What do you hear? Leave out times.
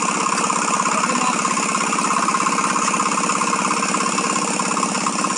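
An engine running steadily with an even, unchanging hum.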